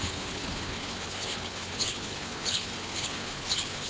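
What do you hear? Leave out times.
Male Anna's hummingbird at close range, hovering at a feeder with a faint low hum of its wings.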